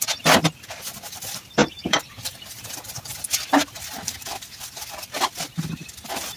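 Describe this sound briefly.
A 2-inch chip brush working thick paint onto a steel floor pan: scattered light scrapes and knocks at irregular times, with quiet in between.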